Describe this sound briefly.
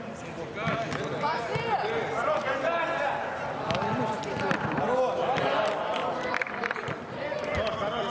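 Indistinct men's voices calling out during a five-a-side football game, with scattered sharp thuds of a football being kicked and bouncing on artificial turf inside an air-supported dome.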